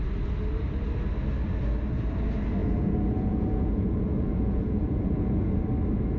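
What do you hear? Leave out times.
Airbus A220-100's Pratt & Whitney PW1500G geared turbofan engine in reverse thrust on the landing rollout, with a squeaky spooling whine from the reversers.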